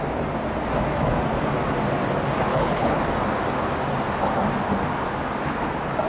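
Steady traffic noise from a city expressway: tyres and engines of cars and a bus passing, swelling a little as vehicles go by.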